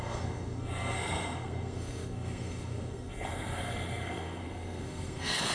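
Two slow, hissing breaths over a low steady hum, then a woman's sharp, loud startled gasp about five and a half seconds in.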